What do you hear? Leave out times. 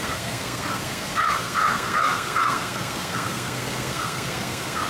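A bird calling.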